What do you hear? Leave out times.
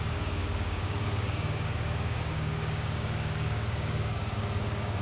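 John Deere 4440 tractor's turbocharged six-cylinder diesel running steadily while pulling a hay mower through a field of clover, the engine's low drone mixed with the mower's running noise.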